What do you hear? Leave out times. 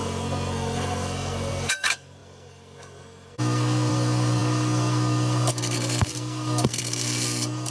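A metal-cutting band saw running through a steel bar, a steady machine sound. After a short break, electric arc welding crackles irregularly over a steady hum.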